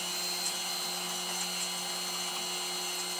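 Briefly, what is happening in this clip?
Taft-Peirce surface grinder grinding a steel vise jaw: a steady motor and spindle hum with the grinding noise rising and falling in a regular rhythm as the table carries the jaw back and forth under the wheel.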